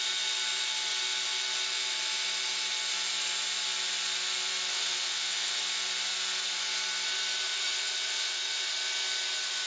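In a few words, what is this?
angle grinder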